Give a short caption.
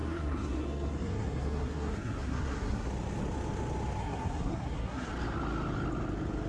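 Go-kart engine heard from on board at racing speed, its pitch climbing as it accelerates and dropping back again several times as the kart laps the track.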